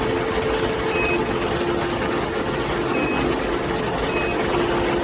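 Steady hum and fan noise of an air-cooled induction heating power supply running, with two steady low tones and three short, faint high beeps.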